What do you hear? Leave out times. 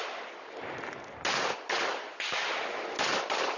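Gunshots from a competitor firing a rifle and a pistol at a practical-shooting stage.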